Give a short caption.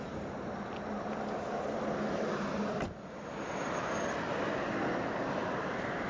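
2006 Lincoln Zephyr's 3.0-litre Duratec V6 idling steadily.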